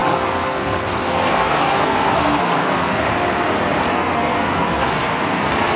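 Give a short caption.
Steady rushing background noise of an indoor swimming pool hall, with no distinct events.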